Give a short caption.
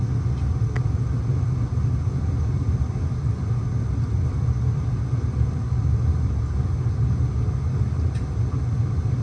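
Steady low hum of a reef aquarium's pumps and water circulation.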